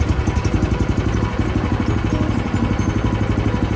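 Gasoline engine of a Little Beaver post hole digger's power unit running at a steady idle with an even, fast pulsing beat. It has just started on the first pull and is warming up.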